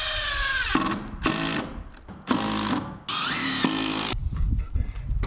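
Cordless drill driving screws into a wooden sill board. One long run slows as the screw seats about a second in, then comes a series of about four short bursts, each sliding in pitch at the end. The drill stops after about four and a half seconds, leaving a low rumble and a few clicks.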